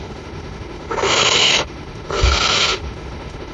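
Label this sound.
barn owl chick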